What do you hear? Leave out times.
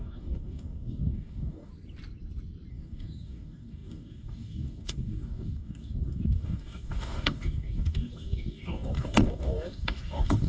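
Outdoor ambience aboard a small fishing boat: a steady low wind rumble on the microphone with water against the hull, broken by scattered light clicks and knocks.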